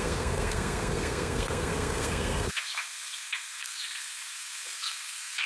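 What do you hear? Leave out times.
Honey bees buzzing around an opened hive as its frames are handled, with scattered light clicks and taps.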